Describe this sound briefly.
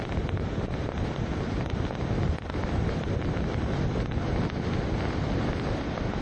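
Wind buffeting the microphone.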